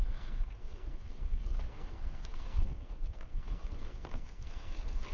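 Wind buffeting an outdoor camera microphone, a loud steady rumble, over choppy water around a wading angler, with a few faint small splashes or knocks.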